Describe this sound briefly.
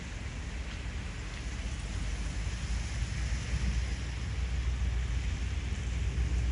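Steady rain falling.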